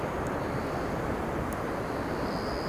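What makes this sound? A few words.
wind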